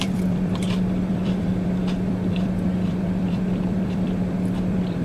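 Steady hum of a car's running air conditioning inside the closed cabin, with faint clicks of someone chewing a pan-fried dumpling.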